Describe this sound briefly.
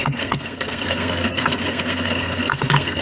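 Slow-speed plastic granulator running, its geared-motor-driven rotor grinding glass-filled nylon parts with a steady mechanical sound. Sharp cracks come as pieces break in the cutting chamber.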